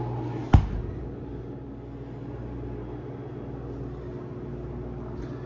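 A stainless-steel undercounter refrigerator door shutting with a single sharp knock about half a second in, over a steady low hum.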